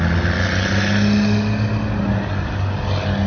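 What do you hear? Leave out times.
Diesel semi trucks running as they pull through an intersection.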